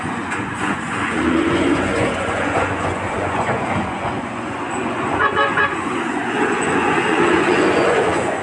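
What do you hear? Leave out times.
Diesel dump trucks driving past on a dirt haul road, the engine noise growing louder as they come by.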